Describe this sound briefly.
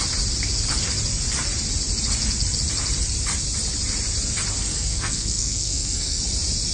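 Steady high-pitched chirring of insects over a low rumble.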